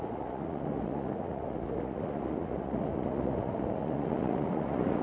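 Wind rushing over a camera's microphone in tandem paraglider flight: a loud, steady low rumble that swells slightly toward the end.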